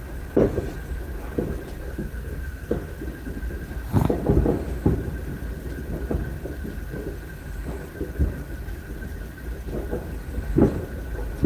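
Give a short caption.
Fireworks going off outside, heard muffled through a window: scattered bangs and pops.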